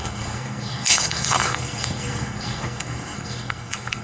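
A sharp click about a second in, then a few lighter clicks and rustles, from the takedown button and lever of a Beretta 9000S polymer-frame pistol being worked by hand while field-stripping it. A couple of faint clicks come near the end.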